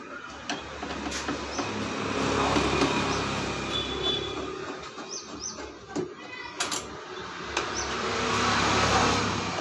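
Street traffic passing, swelling twice, with short bird chirps and a few sharp metallic clicks from a screwdriver working the screws of a scooter's front cover.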